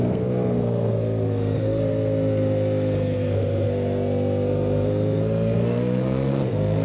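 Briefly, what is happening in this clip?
2006 KTM 990 Super Duke's V-twin engine running hard, its pitch rising and falling with the throttle and breaking sharply several times at gear changes.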